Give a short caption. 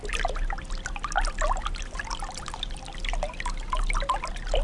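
Running water pouring and gurgling, full of quick bubbling blips, over a low steady rumble.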